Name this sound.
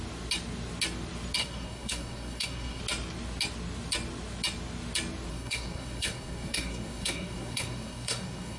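ticking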